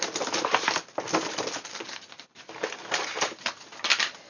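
Rustling and crinkling of a shopping bag and packaged items being handled, a run of irregular crackles and scrapes.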